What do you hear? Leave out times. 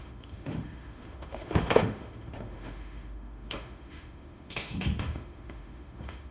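Laptop and test gear being moved about and set down on a wooden workbench: irregular knocks, bumps and clatters.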